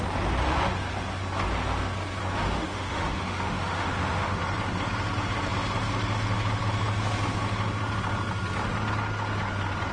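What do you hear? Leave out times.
Diesel engine of a 6x6 trial truck working under heavy load as it crawls through deep mud ruts.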